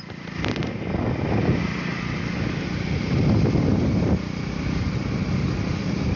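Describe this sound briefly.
Wind rushing and buffeting over the microphone of a moving motorcycle, a loud steady rumble with the bike running beneath it.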